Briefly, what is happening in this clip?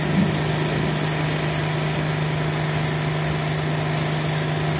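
Hot-water pressure washer running steadily, its wand spraying with an even hiss over a constant low engine hum.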